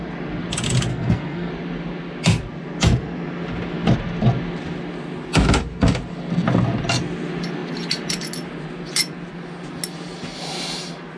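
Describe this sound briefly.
Small metal tools and parts clinking and clattering on a workbench: scattered sharp clinks.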